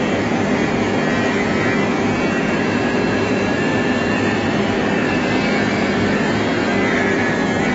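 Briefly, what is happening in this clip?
A steady low electric hum.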